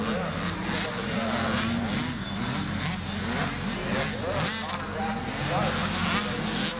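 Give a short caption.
Several motocross dirt bikes racing on a dirt track, their engines revving up and down over and over as they go over the jumps and pass by, one pass overlapping the next.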